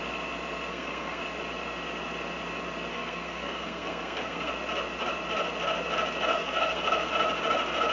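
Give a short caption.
Milling machine running as a spiral end mill is fed into 4140 steel, cutting one flat of a hex.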